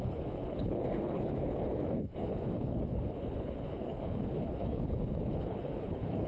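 Wind noise from the airflow of paraglider flight buffeting a camera microphone: a loud, steady low rush, with a brief dip a little over two seconds in.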